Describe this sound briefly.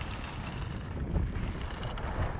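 Wind buffeting a body-mounted action camera's microphone during a downhill ski run, mixed with alpine skis hissing and scraping over packed groomed snow.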